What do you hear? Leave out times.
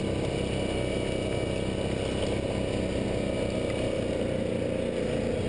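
Yamaha Grizzly ATV's single-cylinder four-stroke engine running under load on a trail ride.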